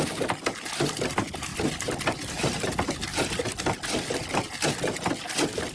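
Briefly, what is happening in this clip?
Well water gushing from a hand pump's pipe spout and splashing into a trough as the pump handle is worked, the flow and splashing pulsing in a regular rhythm.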